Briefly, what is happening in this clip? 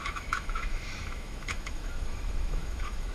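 Small irregular clicks and taps of hands working a cable and cable gland into an electric motor's junction box.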